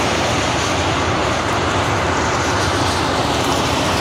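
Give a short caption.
Cars passing on a wet road, their tyres hissing on the wet pavement.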